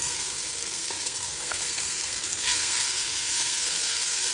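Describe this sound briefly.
Raw chicken pieces sizzling in hot oil with fried onions and kabsa spices.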